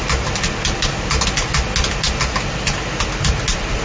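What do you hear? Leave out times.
Fast, continuous typing on a stock Feker Alice 80 mechanical keyboard with NK Silk Olivia switches and Cherry-profile PBT doubleshot keycaps: a dense, unbroken stream of keystroke clicks.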